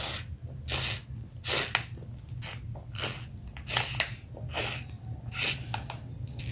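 A child drinking from a foil juice pouch: about ten short, noisy sucking sounds, with crinkling of the foil, coming every half second to second.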